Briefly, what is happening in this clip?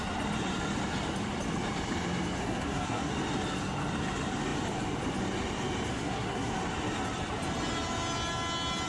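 KRL Commuterline electric trains (ex-JR 205 series) at level crossings.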